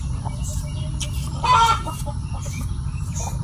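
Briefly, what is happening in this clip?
Chickens clucking nearby.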